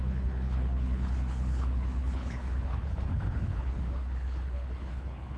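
A steady low mechanical hum that holds at the same pitch throughout.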